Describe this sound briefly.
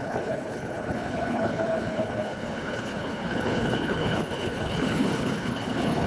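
Electric locomotive-hauled train rolling slowly over curving track, with a steady rumble and rail clatter.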